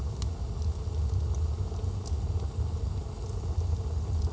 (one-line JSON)
{"title": "Çıralı, Turkey - Mevlüts Stove", "date": "2018-12-19 13:30:00", "description": "Recorded with a Sound Devices MixPre-3 & a pair of DPA 4060s", "latitude": "36.41", "longitude": "30.47", "altitude": "8", "timezone": "Europe/Istanbul"}